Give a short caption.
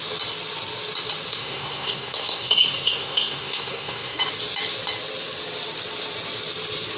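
Stuffed green chilies sizzling steadily in hot oil in a metal pan.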